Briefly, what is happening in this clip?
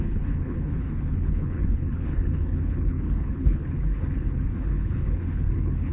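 Car driving at steady road speed, heard from inside the cabin: a constant low rumble of engine and tyre noise.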